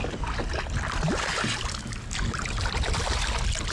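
Hooked speckled sea trout splashing irregularly at the water's surface beside a kayak as it is brought to the landing net, over a steady low wind rumble on the microphone.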